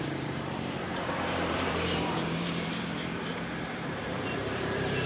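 Steady low engine drone of heavy vehicles over a hazy rumble of traffic noise.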